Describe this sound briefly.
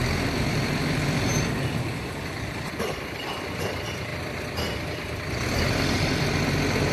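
Collection truck's engine running steadily.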